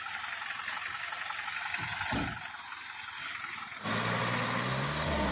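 A steady rumbling hiss with one thump about two seconds in, then, after an abrupt jump in loudness about three and a half seconds in, an Isuzu NPR truck's diesel engine revving up and down as the truck strains to drive out of deep mud.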